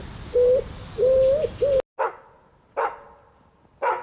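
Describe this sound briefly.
A brief burst of noise.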